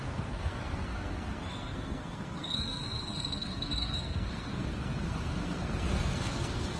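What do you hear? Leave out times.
Steady road traffic with cars passing, and a Dubai Tram running by on its rails.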